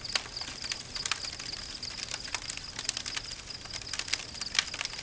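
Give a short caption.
Wood campfire crackling, with irregular sharp pops and snaps, over a steady high-pitched drone.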